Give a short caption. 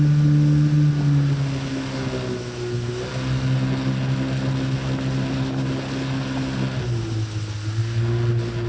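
Evinrude 40 E-TEC two-stroke outboard motor running steadily under way, with wind and water rushing past the hull.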